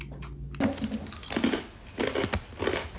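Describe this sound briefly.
A crunchy snack being bitten and chewed close up.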